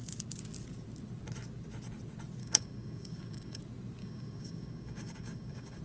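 Writing by hand on a graph: short scratchy pen strokes, bunched in the first second and sparser after, with one sharp click a little under three seconds in, over a faint steady room hum.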